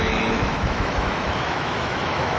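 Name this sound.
speech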